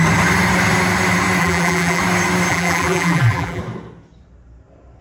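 Electric mixer grinder running with its steel jar, grinding soaked moong dal with water into a batter. It starts abruptly, runs steadily for about three and a half seconds, then is switched off and winds down with a falling pitch.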